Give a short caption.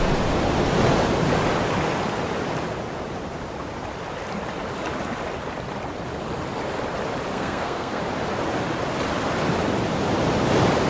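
Ocean surf breaking on the shore.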